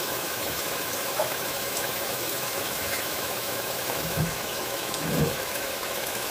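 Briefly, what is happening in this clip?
Pork and vegetables simmering and sizzling in a pot on a gas burner: a steady, even bubbling hiss.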